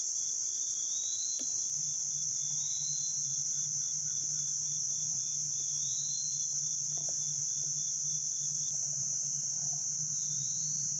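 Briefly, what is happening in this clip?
Steady high-pitched trilling chorus of crickets and other insects in the woods.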